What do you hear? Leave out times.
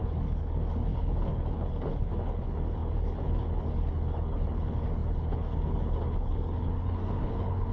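T-10M light aircraft's piston engine and propeller running steadily, heard from inside the cockpit as the plane rolls across grass.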